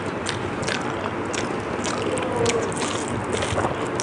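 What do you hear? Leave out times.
Close-up chewing of a mouthful of rice and curry: a steady run of small wet clicks, crunches and smacks.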